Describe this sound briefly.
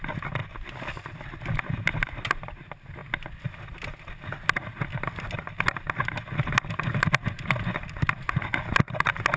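Mountain bike riding fast over a dirt trail: a continuous rumble of tyres and rushing air, with frequent sharp rattles and knocks from the bike over the bumps.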